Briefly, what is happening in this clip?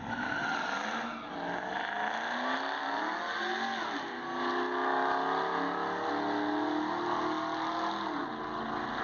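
Diesel pickup truck's engine idling steadily at the drag strip start line.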